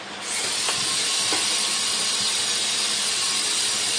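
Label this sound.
tool knock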